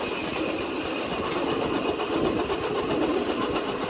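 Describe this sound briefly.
Vélorail (pedal rail bike) rolling along an old railway track: the steel wheels on the rails make a steady rolling rattle.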